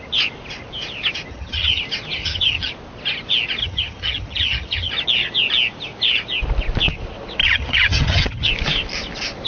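Purple martins chirping in quick, continuous short calls, several a second. A few low thumps come about six and a half to eight and a half seconds in.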